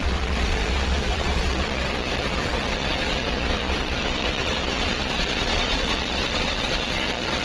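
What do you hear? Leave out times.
An engine running steadily, a low hum with a fine even pulse.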